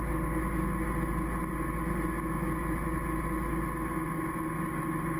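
Helicopter running steadily as it lifts off with a slung load: a constant drone with a steady high tone and no change in pitch.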